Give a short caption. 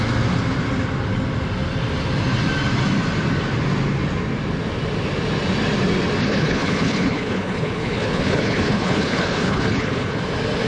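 Passenger train hauled by an EP09 electric locomotive passing at speed.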